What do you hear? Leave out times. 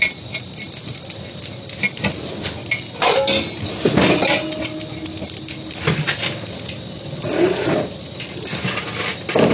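Metal spoon scraping and stirring cumin seeds as they dry-roast on a hot tawa: a steady patter of small clicks.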